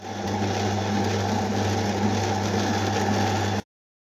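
Electric mixer grinder running: a steady motor hum with a strong low drone. It starts abruptly and cuts off just before the end.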